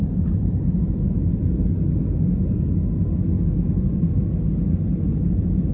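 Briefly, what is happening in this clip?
Steady low rumble of jet engines and airflow inside the cabin of an Airbus A320neo climbing after takeoff.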